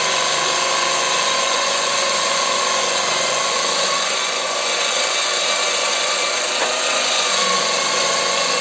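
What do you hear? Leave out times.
Makita electric jigsaw with a metal-cutting blade sawing a lengthwise slot in a metal tractor frame: a steady motor whine with the rasp of the blade cutting.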